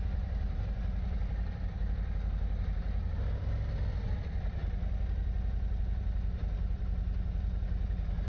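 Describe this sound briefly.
Harley-Davidson Road Glide's V-twin engine being started: after a faint hum with the ignition on.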